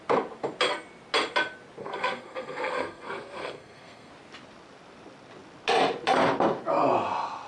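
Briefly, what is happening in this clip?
Irregular metal clanks and sharp strikes, some with a short ring, as hand tools are worked against a seized rear axle nut on an ATV to force it loose without a wrench that fits.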